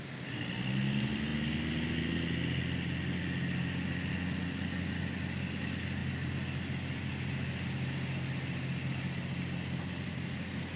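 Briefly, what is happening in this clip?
Boat engines running on the river, heard through an old cine camera's magnetic soundtrack.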